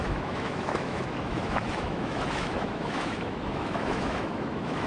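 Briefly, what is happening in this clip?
Legs wading through a shallow, fast mountain stream, with water splashing and rushing around the shins and wind buffeting the microphone.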